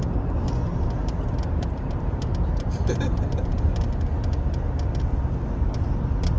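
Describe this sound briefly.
Car cabin noise while driving: a steady low rumble from the engine and tyres on the road, with a few faint clicks.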